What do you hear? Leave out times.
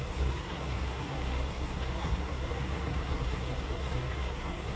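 Semi-truck diesel engine idling steadily.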